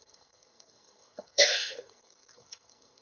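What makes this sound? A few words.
cough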